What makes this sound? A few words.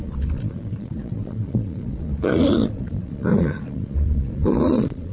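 dog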